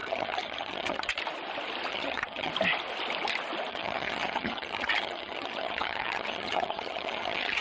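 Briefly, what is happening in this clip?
Shallow river water splashing and stones knocking together as hands shift rocks in the streambed, over the steady rush of the stream.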